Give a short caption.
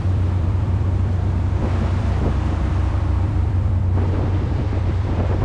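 Engine of a 1997 Albin 34 cruiser running steadily under way, a loud, even low drone, with water rushing past the hull and wind on the microphone.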